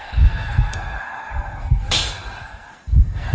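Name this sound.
breathing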